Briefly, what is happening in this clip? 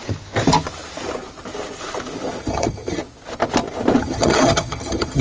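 Plastic refrigerator evaporator fan cover being handled and pressed into place against the freezer's rear wall.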